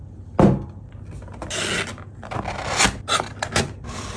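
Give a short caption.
Unboxing: packaging torn and rustled, cardboard and clear plastic bags handled in short bursts, with a few sharp clicks and knocks.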